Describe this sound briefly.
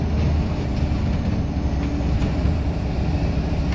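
Scania L94UB single-deck bus heard from inside the saloon: its rear-mounted diesel engine is working hard under heavy throttle over steady road noise.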